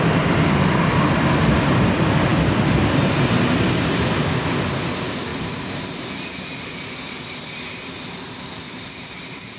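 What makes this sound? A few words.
train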